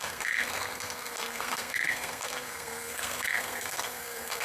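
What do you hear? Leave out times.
Lego Great Ball Contraption rocking-platform module running.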